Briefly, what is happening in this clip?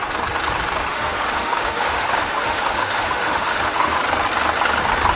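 Trial truck's diesel engine running at low revs as the truck crawls down a steep bank into a muddy pit.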